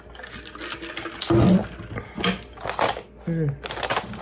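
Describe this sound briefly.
Drinking from a straw-lid water bottle: scattered clicks and knocks of the bottle and lid, with sips and swallows.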